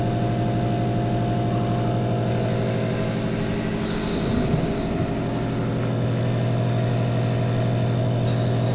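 Jet nebulizer driven by its air compressor, running with a steady electric hum while air and mist hiss through the nebulizer cup; the hiss swells and fades a few times as he breathes the mist in.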